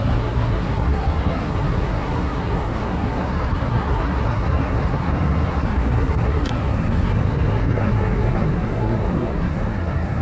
De Berlagebrug, Amsterdam, Nederland - Na de brug.../ After the bridge...
(description in English below)
Er is veel verkeer op de Amsterdamse Berlagebrug. Nadat we via de brug het water waren overgestoken, gingen we via een trap richting de steiger aan het water, hier zit een roeivereniging. Het geluid verandert snel van zeer luidruchtig naar rustig waarbij voornamelijk het geluid van het water en de wind te horen zijn. In de verte is het verkeer van de brug nog wel hoorbaar.
There's a lot of traffic on the Berlage bridge in Amsterdam. After we passed the bridge we went downstairs towards the wharf, there's a rowing club. The sound changes quickly from an uproar to a stillness environment with only the sound of the water and the wind. You can hear the traffic from a distance.
Amsterdam, The Netherlands, 20 September, 16:00